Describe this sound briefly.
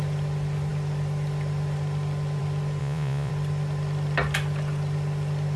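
Steady low hum of a running kitchen appliance. Over it come a few sharp knocks of a metal ladle against a stainless-steel pan as thick batter is scooped out.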